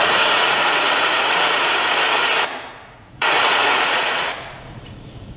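A steady hiss-like rush of noise that cuts off abruptly about two and a half seconds in. It returns with a sharp click a moment later and dies away about four and a half seconds in.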